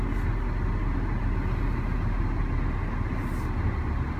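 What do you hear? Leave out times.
Car driving slowly, heard from inside the cabin: a continuous low engine and road rumble whose deepest hum shifts between two pitches a few times.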